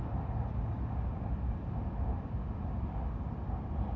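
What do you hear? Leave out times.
Hayabusa shinkansen train running with a steady, even rumble.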